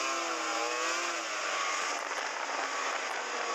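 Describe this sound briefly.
Snowmobile engine running hard under throttle, its pitch repeatedly rising and falling as the rider accelerates and eases off.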